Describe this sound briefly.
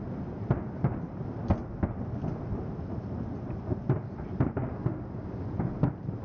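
Aerial fireworks display.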